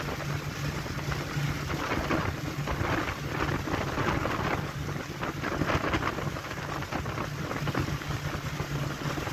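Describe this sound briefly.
Motorboat under way on open water: a steady low engine hum under a loud rushing of wind and water, with irregular louder bursts of splashing as the hull runs through choppy water.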